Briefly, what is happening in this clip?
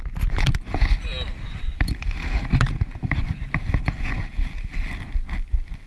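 Wind buffeting and rustling on a paratrooper's body-mounted camera during the last of an MC-6 parachute descent.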